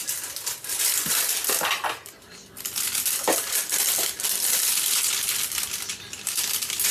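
Plastic inner bag of a boxed brownie mix crinkling as it is pulled from its cardboard box and shaken out over a mixing bowl, with a few sharp crackles and a short lull about two seconds in.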